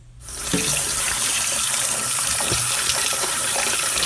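Kitchen tap turned on about half a second in, running steadily into a stainless steel bowl of salted cucumber pieces, with splashing as a gloved hand stirs them to rinse off the salt.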